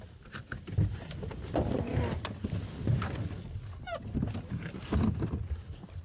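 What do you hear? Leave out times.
Irregular knocks and clicks from a parked car as its driver moves about and gets out.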